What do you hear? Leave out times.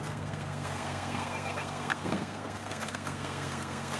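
Diesel engine of a concrete pump truck running steadily under load as concrete is pumped through the hose, with a few knocks along the way.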